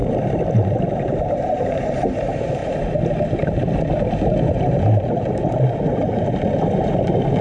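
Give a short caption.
Muffled underwater noise picked up by a camera in its waterproof housing: a steady low rumble with everything above it cut off.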